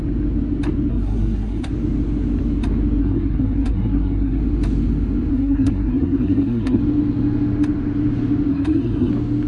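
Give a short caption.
Steady low mechanical hum of running machinery or an idling engine.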